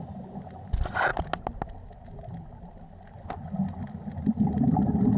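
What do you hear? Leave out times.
Scuba regulator exhalations underwater.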